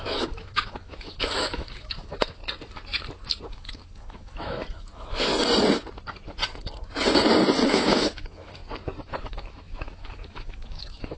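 Close-miked eating sounds from a person eating saucy noodles: wet chewing and small mouth clicks throughout, with two loud slurps of noodles about five and seven seconds in.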